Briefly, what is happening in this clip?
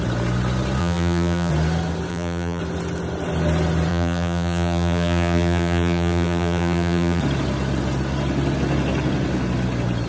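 Rayco RG100X stump grinder working an oak stump: its engine runs hard under a steady grinding noise.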